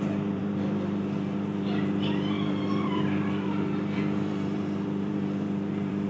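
Kenstar KJ20CBG microwave oven running a cooking cycle: a steady low electrical hum from the magnetron's transformer, together with the cooling fan.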